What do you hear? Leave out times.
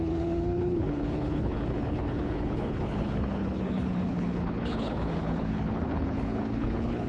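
Bajaj Pulsar NS200's single-cylinder engine through its stock exhaust, pulling at city cruising speed with the revs rising and falling on the throttle.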